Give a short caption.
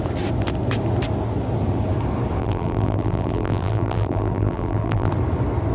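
Steady road and engine noise inside a Nissan car's cabin at expressway speed, about 110 km/h.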